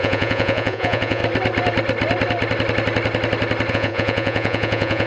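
Airsoft electric gun firing a long full-auto burst: a rapid, even rattle of about twenty shots a second over a steady motor-and-gearbox hum, close up on a gun-mounted camera.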